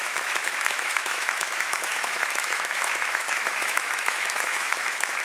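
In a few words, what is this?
applause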